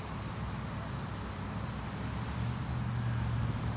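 Low rumble of a motor vehicle engine amid road traffic, growing louder in the second half.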